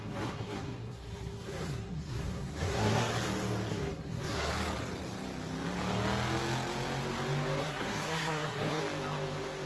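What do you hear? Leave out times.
Bone Shaker monster truck's engine revving hard, rising and falling in pitch again and again as the truck drives and turns on the arena dirt.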